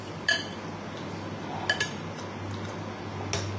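A metal spoon clinking against a ceramic rice bowl four times: one loud clink about half a second in, a quick pair in the middle, and a last one near the end.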